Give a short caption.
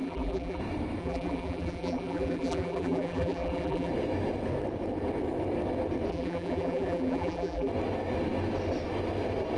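Electric train running at speed, heard from the driver's cab: a steady rumble of wheels on the rails with a constant hum, and a few faint clicks.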